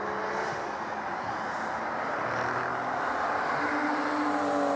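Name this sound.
car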